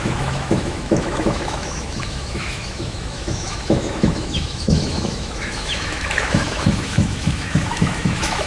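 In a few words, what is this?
waves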